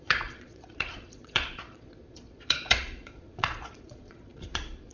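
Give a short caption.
A metal spoon clinking and scraping against a clay tagine bowl while stirring chunks of meat and garlic cloves.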